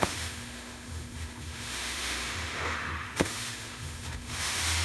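Soapy sponges squeezed and wrung by hand in a tub of foamy water: wet squelching and crackling lather that swells a couple of times, with two sharp clicks, about half a second in and again about three and a half seconds in.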